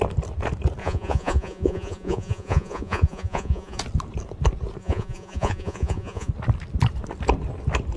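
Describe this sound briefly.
Close-miked wet chewing and slurping of wide glass noodles, with a dense run of sticky smacking clicks throughout.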